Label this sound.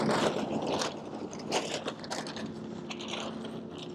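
fabric sheet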